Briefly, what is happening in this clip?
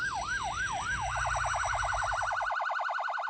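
Emergency vehicle sirens cycling through different tones.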